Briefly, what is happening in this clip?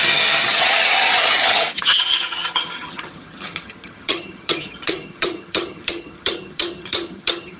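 Metalworking sounds in quick succession: a power tool starting with a short rising whine and running.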